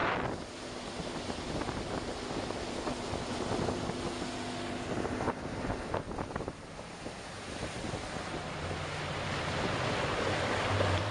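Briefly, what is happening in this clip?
Rebuilt Mercury 135 hp outboard motor running under way, with wind and water rushing past.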